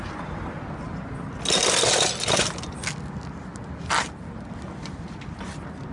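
A scraping rustle lasting about a second, about two seconds in, then a short scrape, then a single sharp click about four seconds in, over a low steady hum.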